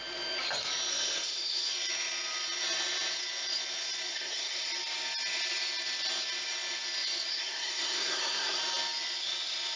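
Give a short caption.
A few light clicks.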